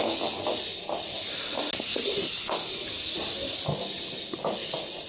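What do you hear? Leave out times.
Small battery-powered crawling cat toy running about on a wooden floor, clattering against things: a series of irregular sharp knocks over a faint steady hiss.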